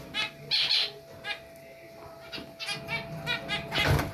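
Zebra finches calling in short, sharp beeps: a loud pair of calls just under a second in, then a quick run of calls in the second half.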